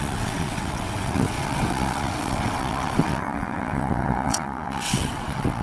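Engine of a heavy three-axle fire truck running as it drives past close by and pulls away.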